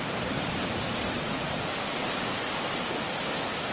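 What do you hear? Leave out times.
Floodwater pouring over the crest of a concrete dam and crashing into the river below, a loud, steady, unbroken rush of white water from a river in extreme flood.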